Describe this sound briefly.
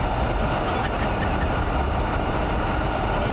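Steady rush of wind on the microphone over the road and engine noise of a TVS Ntorq 125 scooter, its single-cylinder four-stroke engine running at speed on the open road.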